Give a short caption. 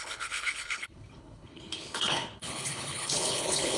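Bathroom mixer tap running water into the basin while hands splash it onto a face.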